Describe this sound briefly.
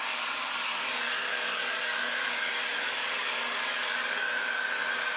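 Single-engine light aircraft's engine and propeller droning steadily in cruise, heard from inside the cockpit.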